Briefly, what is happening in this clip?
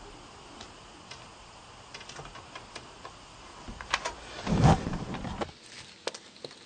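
Thin metal wires of a lamp's shade frame clicking and rattling as they are handled, with fabric rustling against them.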